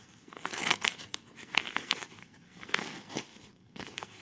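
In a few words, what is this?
paper packaging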